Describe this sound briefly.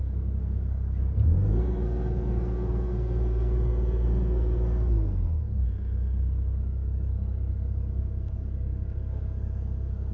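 Mini excavator's diesel engine running steadily, heard from inside the cab.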